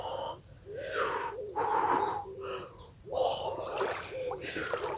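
A man gasping and huffing in two long breathy bursts, from the shock of cold pool water.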